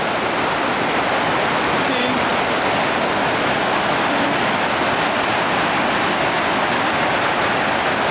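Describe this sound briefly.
Fast mountain river rushing over rocks in white-water rapids.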